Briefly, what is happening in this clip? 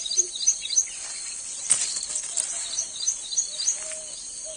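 Wild birds calling over a steady high insect hum.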